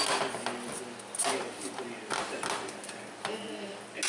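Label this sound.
spatula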